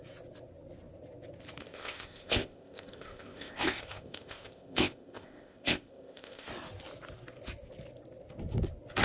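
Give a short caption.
Glossy slime being squished and stretched by hand: an irregular string of sharp clicks and pops over a faint hiss.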